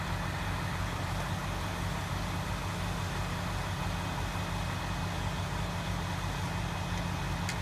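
Fire trucks' diesel engines running steadily: a low, even drone.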